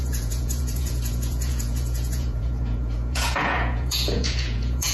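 A metal spoon clinking and scraping in a small stainless bowl of yogurt dressing as it is mixed: one sharp clink about three and a half seconds in, then a couple of lighter clicks near the end, over a low steady hum.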